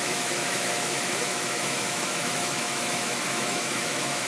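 Electric air blower of an inflatable bounce house running steadily: an even rushing noise with a faint steady tone.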